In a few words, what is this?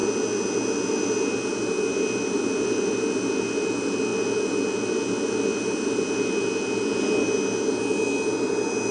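coffee roaster blower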